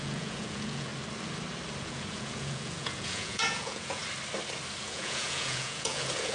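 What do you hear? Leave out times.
Chicken, onion and tomato masala sizzling in oil in a metal karahi while a metal spatula stirs it, scraping and clicking against the pan at irregular intervals. This is the bhuna stage: the spiced masala is being dry-fried without water on low heat.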